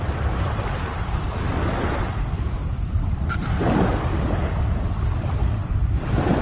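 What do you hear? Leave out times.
Small waves washing onto a pebble shore.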